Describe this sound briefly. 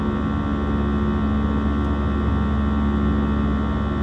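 Airbus A320 cabin noise in the climb after takeoff.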